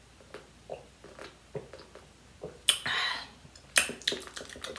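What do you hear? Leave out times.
A person drinking from a stainless steel tumbler: an irregular string of short gulping and swallowing clicks.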